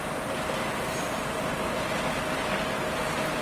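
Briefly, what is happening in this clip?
Passenger train running in the station.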